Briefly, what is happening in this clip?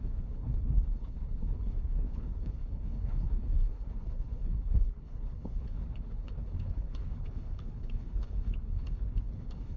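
Inside the cabin of a 2012 BMW 535i (F10), the turbocharged straight-six engine and tyres make a steady low rumble on the move.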